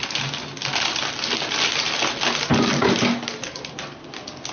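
Thin plastic packaging crinkling as it is handled, with a couple of sharper, louder crackles about three seconds in and near the end.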